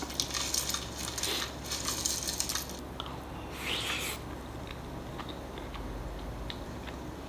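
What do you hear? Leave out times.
Eating sounds: crunching and chewing food close to the microphone.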